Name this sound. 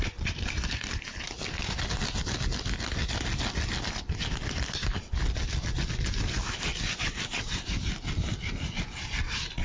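gloved hands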